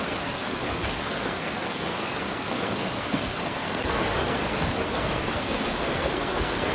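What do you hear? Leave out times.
Steady rain falling, with individual drops ticking now and then.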